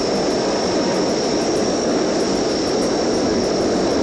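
Aero Spacelines Super Guppy Turbine's four Allison 501 turboprop engines running as the aircraft rolls along the runway: a steady, dense engine and propeller drone with a thin steady high whine over it.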